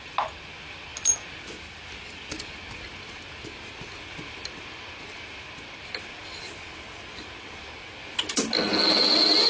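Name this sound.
drill press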